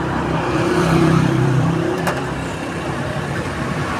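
A motor vehicle's engine running past, getting louder about a second in and then fading. A single sharp click comes about halfway through.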